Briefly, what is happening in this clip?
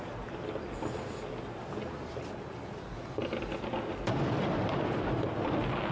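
Aerial fireworks shells bursting.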